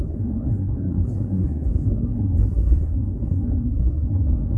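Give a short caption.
Car driving along a road: a steady low rumble of engine and tyre noise.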